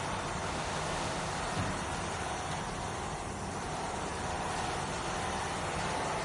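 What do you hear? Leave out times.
Automatic metal-polishing machine running, its polishing wheel and motors giving a steady whirring noise with a faint hum, unchanging throughout.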